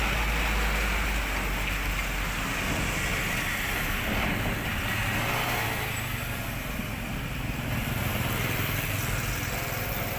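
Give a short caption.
Road traffic crossing a railway level crossing: a pickup truck and motorcycles drive past, their engines running with a low rumble.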